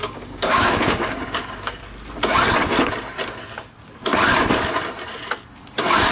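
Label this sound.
lawn mower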